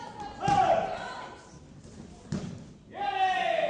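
A voice shouting twice, each shout loud, drawn out and falling in pitch, with a single thud between them.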